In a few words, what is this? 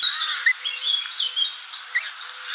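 birds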